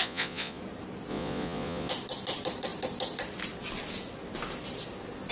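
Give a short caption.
A kitchen utensil scraping and clicking against a dish.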